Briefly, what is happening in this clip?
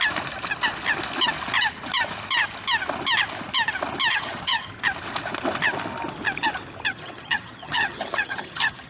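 Eurasian coots fighting on the water.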